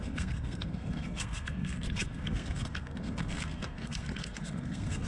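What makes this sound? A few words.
handling noise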